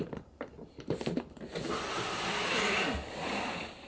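A curtain being drawn open along its ceiling rail: a few small clicks and knocks, then a rough sliding swish of fabric and runners from a little under two seconds in, fading just before the end.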